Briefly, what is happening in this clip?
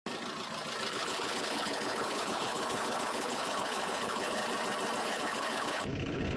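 A running car engine with a loud, fast mechanical clatter.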